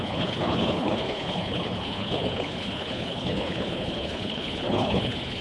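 Steady rain falling, with low rumbles of thunder swelling about half a second in and again about four and a half seconds in.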